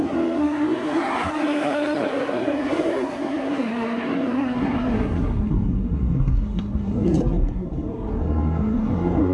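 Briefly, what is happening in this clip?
Porsche 911 GT3 RS's 4.0-litre naturally aspirated flat-six heard from inside the cabin under hard track driving. The engine note climbs with the revs and drops sharply at each quick PDK upshift, several times over.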